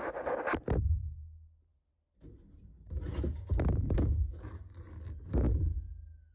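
Handling noise on the recording device's microphone: scraping and rubbing with knocks and a deep rumble, in loud bursts at the start, through the middle and again near the end.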